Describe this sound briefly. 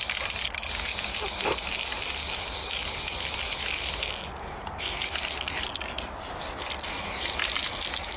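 Aerosol spray-paint can hissing in long strokes, broken by short pauses between them.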